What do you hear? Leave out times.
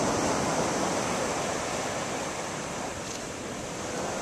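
Surf washing onto the beach: a steady rush of waves over wet sand.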